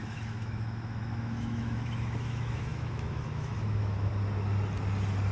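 A motor engine droning, a steady low hum that grows steadily louder, its pitch dropping slightly about three and a half seconds in.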